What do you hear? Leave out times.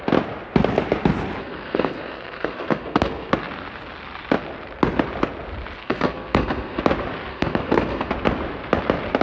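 Aerial fireworks bursting overhead.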